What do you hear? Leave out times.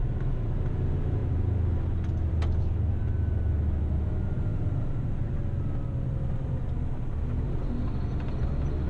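Heavy rigid truck's diesel engine running steadily with road rumble, a low drone that shifts slightly in pitch.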